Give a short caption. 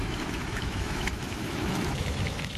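Fish fingers and eggs frying in a pan over a wood-gas twig stove burning full bore: a steady sizzle over a low, rushing fire noise.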